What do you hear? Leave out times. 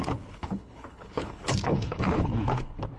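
Small junk being grabbed and dropped into a load.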